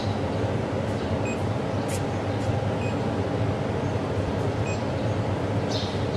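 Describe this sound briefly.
Steady machine hum from the welding unit's running equipment.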